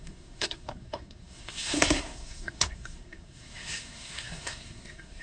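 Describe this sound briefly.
Scattered small knocks, clicks and rustles of camping gear being handled: a plastic water bottle and drink cans picked up and set down, and the bottle's cap worked open, with clothing rustling.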